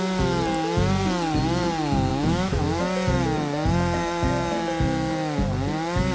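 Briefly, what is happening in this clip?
Cordless oscillating multi-tool cutting through a caravan's fibreglass-and-foam composite roof skin.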